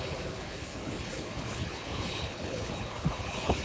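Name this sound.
jet engine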